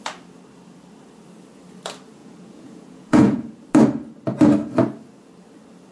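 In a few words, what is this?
glass bottle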